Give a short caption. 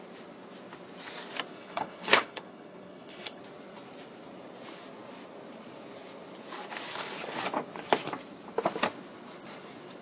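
Paper instruction-manual pages rustling and crackling as they are turned and unfolded.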